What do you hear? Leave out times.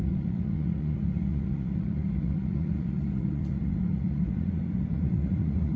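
Boeing 737-800's CFM56-7B turbofan engines heard from inside the cabin.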